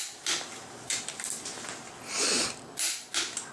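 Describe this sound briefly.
Torque wrench ratcheting on the bolts of a BMW S52 engine's crankshaft and rod assembly as they are re-torqued.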